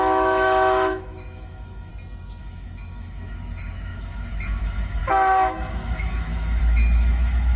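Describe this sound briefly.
Union Pacific diesel freight locomotive's air horn sounding the grade-crossing signal: two long blasts, a short one, and a final long one. Under it runs the low rumble of the approaching locomotives and train.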